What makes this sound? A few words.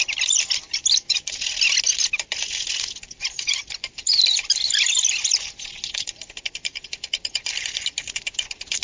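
spade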